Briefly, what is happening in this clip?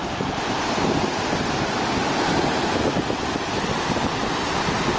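Sea surf breaking and washing around the shallows, a steady loud rush, with wind buffeting the microphone.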